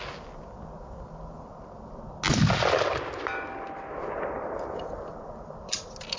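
A single AR-15 rifle shot followed by a long rolling echo, and about a second later the short ring of the bullet hitting the steel target downrange. A sharp click near the end.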